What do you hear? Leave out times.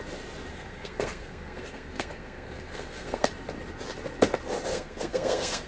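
Handling noise as items and packaging are moved about: a few separate sharp clicks and knocks.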